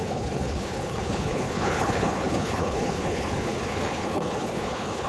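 Ocean surf breaking and washing on a beach, a steady rush of water with a louder surge of surf arriving about one and a half seconds in.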